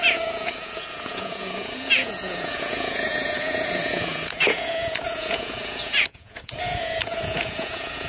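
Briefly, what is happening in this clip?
The small electric motor of a homemade RC toy tractor whines steadily under load as it strains to pull a fully loaded trolley through sand. Scattered clicks run throughout.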